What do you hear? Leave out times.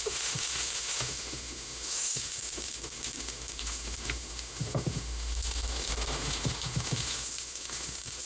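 Jeolpyeon (patterned rice cakes) frying in oil in a pan, sizzling and crackling steadily, with a few taps of wooden chopsticks turning them.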